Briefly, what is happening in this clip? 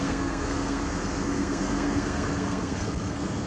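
A truck's engine running steadily under way, heard from inside the cab, with road and tyre noise.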